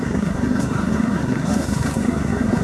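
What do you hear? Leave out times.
Small riding lawn mower engine running steadily as the mower drives through shallow water, its pitch shifting slightly a few times.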